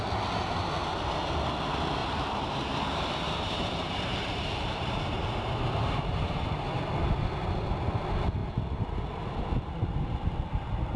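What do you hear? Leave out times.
Boeing 737-800 jet engines on landing approach passing low overhead. Several engine tones fall in pitch as the airliner goes by, leaving a dull, fluttering rumble as it moves away.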